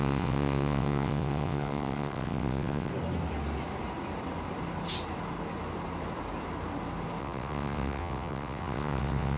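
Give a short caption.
Scania K250UB city bus with its Scania OC09 diesel engine running, a steady low drone throughout.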